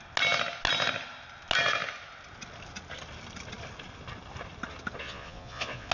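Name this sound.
gunshots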